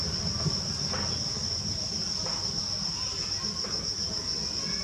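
Steady high-pitched insect drone of crickets or cicadas, one unbroken shrill tone, over a low steady rumble.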